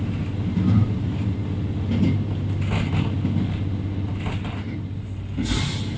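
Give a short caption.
Interior running noise of a JR Hokkaido H100 'DECMO' diesel-electric railcar at speed: a steady low rumble with scattered knocks and rattles.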